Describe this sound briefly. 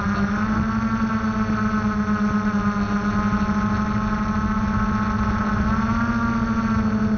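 Quadcopter's brushless motors and propellers humming steadily, heard from the onboard camera.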